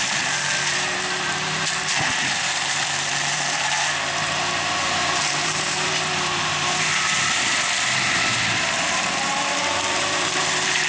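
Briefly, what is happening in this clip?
Barko 930 forestry mulcher at work: its diesel engine running under load while the Fecon FGT9021 mulching head's spinning toothed drum shreds brush, making a loud, steady grinding noise.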